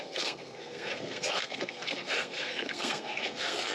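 A bully-breed dog close by, breathing and snuffling in short, rough bursts about two a second.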